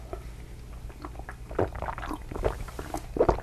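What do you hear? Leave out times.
A person gulping down a drink from a 900 ml plastic bottle in one long chug.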